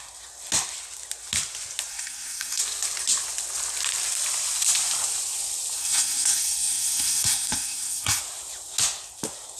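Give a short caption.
Axe chopping into the trunk of a moist, green poplar tree.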